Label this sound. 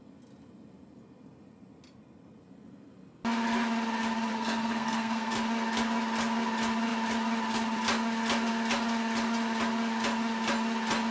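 power hammer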